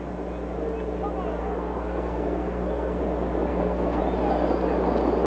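Harness-racing start: the engine of the mobile starting-gate car and crowd chatter grow steadily louder as the gate leads the field of pacers toward the start, over a steady mains hum on the recording.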